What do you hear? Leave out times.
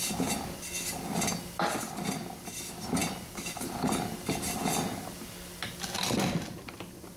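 Metal tool-handling noise on a riding-mower transaxle: an adjustable wrench clinking and scraping against the transmission, with irregular clanks and knocks as the parts and pulley are worked by hand.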